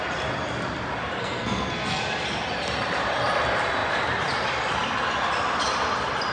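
Gymnasium din: basketballs bouncing on a hardwood court with short sharp impacts scattered throughout, over a steady hubbub of voices, echoing in the large hall.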